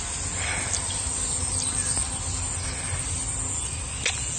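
A steady high-pitched insect drone from the paddy field, with one sharp click about four seconds in.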